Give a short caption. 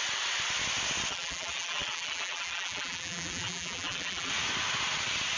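Pressure washer jet hissing steadily as it blasts grime off a pebble-finish stone wall.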